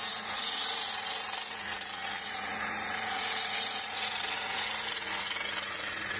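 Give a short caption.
Wood lathe running with a steady motor hum while a chisel cuts along a spinning ash walking-stick blank, a rushing shaving noise that comes in long passes with brief breaks.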